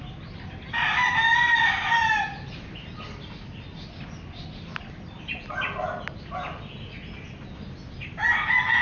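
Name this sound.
rooster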